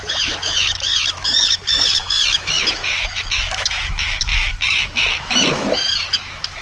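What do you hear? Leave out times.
Many birds calling over one another in a continuous chorus of short, repeated calls, typical of a nesting seabird colony on the islands.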